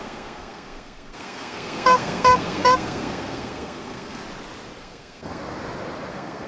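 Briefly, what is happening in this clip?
Surf breaking on a beach, rising and falling, with wind on the microphone.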